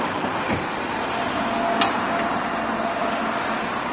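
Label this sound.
car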